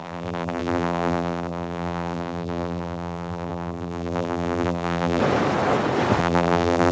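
Sea waves washing in and drawing back: two swells, the second louder, dying away near the end.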